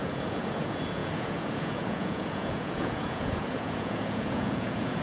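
Steady outdoor wash of wind and water, with a faint low hum underneath.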